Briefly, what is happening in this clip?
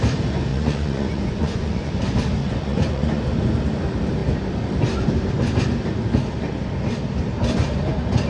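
Shatabdi Express passenger coaches rolling past at the platform, a steady rumble of wheels on rail with irregular clicks as the wheels run over rail joints.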